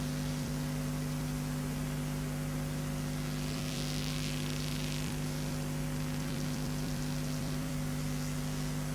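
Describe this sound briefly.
Steady electrical mains hum with a faint hiss, a few fixed low tones held unchanged throughout.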